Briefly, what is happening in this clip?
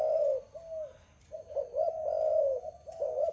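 Spotted dove cooing over and over.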